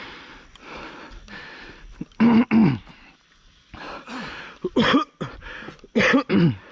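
A man panting hard and coughing, clearing his throat in loud hoarse bursts in three spells between quick breaths. He is winded from pedalling up a steep hill on a mountain bike.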